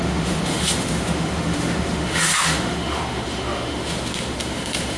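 Hands handling cable ankle straps and their packaging: small clicks and crinkles, with one short, louder rustle about halfway through.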